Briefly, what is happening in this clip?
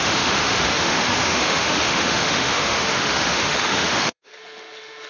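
Fast-moving floodwater rushing in a loud, steady torrent.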